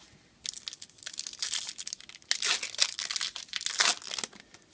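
Foil wrapper of a Bowman Chrome baseball card pack crinkling as it is handled and torn open. A dense run of crackling starts a little under a second in and lasts about four seconds, loudest in its second half.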